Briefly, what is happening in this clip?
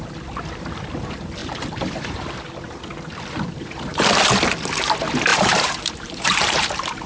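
Ambience on a small fishing boat on the water.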